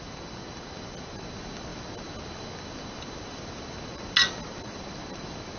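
A single shot from an FX Impact MKII .177 PCP air rifle about four and a half seconds in: one sharp crack that dies away quickly. Faint rapid high ticking runs underneath.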